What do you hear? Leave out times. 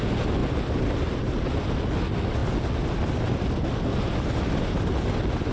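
Wind buffeting an action camera's microphone, mixed with road noise from the car driving: a loud, steady, deep rush that never lets up.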